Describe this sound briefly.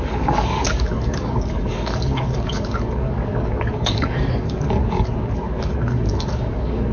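A person chewing cheesy bread close to the microphone, with many small, scattered wet mouth clicks and smacks.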